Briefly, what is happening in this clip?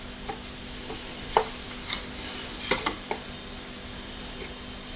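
Scattered taps, clicks and scrapes of a cat's claws and a person's hand against a wooden chair and stool as the cat swats at the hand.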